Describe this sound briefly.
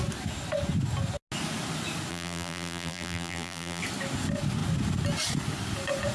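Metal spatula stirring noodles, beef and greens in a metal wok, scraping and clinking against the pan.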